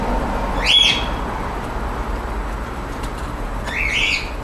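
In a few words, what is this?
bird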